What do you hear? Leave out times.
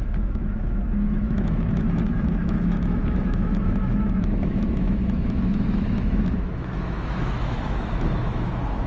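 Motor vehicle engine running with road and traffic noise: a steady low engine hum.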